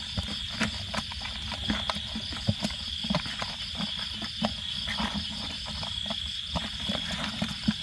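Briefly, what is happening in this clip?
Crickets trilling in a steady high chorus, with frequent short clicks and rustles over it.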